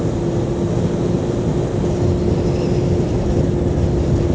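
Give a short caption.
Honda CB600F Hornet's inline-four engine under way with wind rushing over the microphone.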